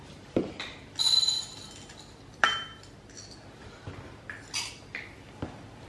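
Dry dog food being scooped into a ceramic dog bowl: a short rattle about a second in and a sharp ringing clink of the scoop against the bowl a second later, with a few lighter clicks and soft thumps of slippered footsteps.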